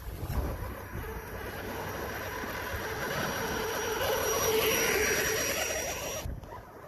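Radio-controlled buggy on paddle tyres driving over sand, its motor whining as it runs. It gets louder to a peak about four and a half seconds in and cuts off abruptly near the end.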